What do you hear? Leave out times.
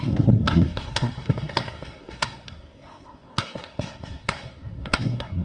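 Paintball markers firing during a game.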